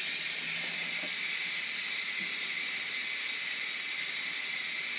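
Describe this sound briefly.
Instant Pot electric pressure cooker venting steam through its release valve on a quick release: a steady high hiss.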